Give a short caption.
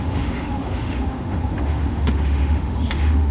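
Metal ladle stirring and scraping chole (chickpea curry) in a hot pan, with a constant sizzle and scattered sharp clicks of metal on metal.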